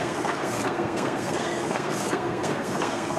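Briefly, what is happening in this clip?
Large old stationary multi-cylinder engine running steadily, with a continuous mechanical clatter and sharp clicks repeating in a regular rhythm from its valve gear and oilers.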